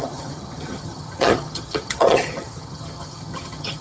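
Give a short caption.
A few sharp clunks and knocks, three in all with the last the loudest, as the parking heater's electric water pump is worked loose and pulled out of its mount by hand.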